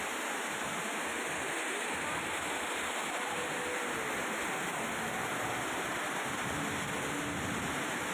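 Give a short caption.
Very heavy rain pouring down onto a road and pavement: a loud, steady, dense hiss of falling water.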